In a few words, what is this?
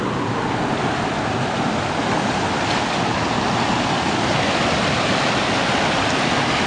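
waterfall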